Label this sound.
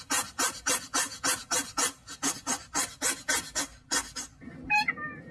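cat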